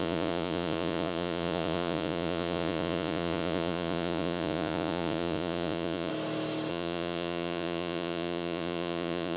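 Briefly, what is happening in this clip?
CNC bridge saw cutting a stone slab with its water-cooled blade: a steady machine whine made of several held tones over an even hiss of spray and grinding.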